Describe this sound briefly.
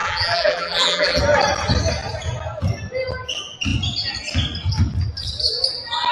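A basketball dribbled on a hardwood gym floor.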